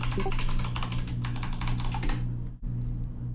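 Computer keyboard typing: a quick run of keystrokes entering a password, which stops about two and a half seconds in.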